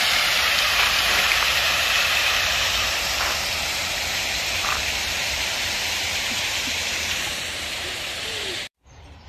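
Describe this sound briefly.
Many arcing fountain jets spraying water into a shallow basin: a steady splashing hiss.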